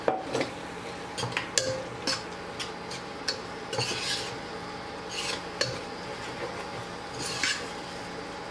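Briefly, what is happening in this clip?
A metal spoon stirring a wet prawn mixture in a pressure cooker, with irregular clinks and scrapes against the pot, over a steady low hum.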